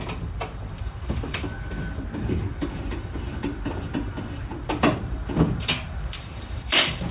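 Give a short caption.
A screwdriver backing screws out of a steel breaker-panel cover.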